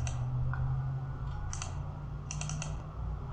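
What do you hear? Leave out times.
Computer mouse clicking in a few quick clusters of two to four clicks, with a couple of single faint ticks, over a low steady hum.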